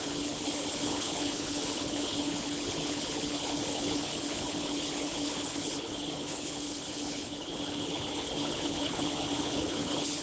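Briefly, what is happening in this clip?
Iwata Hakone spray gun hissing as it sprays clear coat, over the steady hum of spray-booth ventilation; the hiss brightens and fades several times as the gun works.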